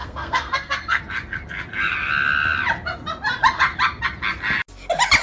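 Laughter in quick rhythmic bursts, with a held high-pitched scream about one and a half seconds in.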